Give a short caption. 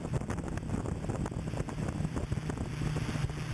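A hexacopter's six brushless motors and propellers run as it lifts off and climbs, a steady buzz whose pitch wavers as the throttle changes. Wind buffets the onboard GoPro's microphone.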